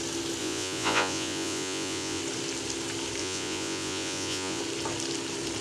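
Freshly added grated raw mango and onions frying in hot sesame oil in a pan: a steady sizzle, with a brief pitched sound about a second in.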